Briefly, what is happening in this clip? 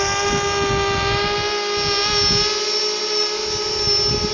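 Mini 250 quadcopter's four Sunnysky 2212 1400kv brushless motors spinning props cut down to 5×4.5 inches: a buzzing multi-tone whine whose pitch wavers up and down with throttle.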